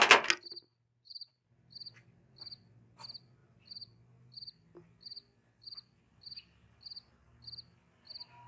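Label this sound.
cricket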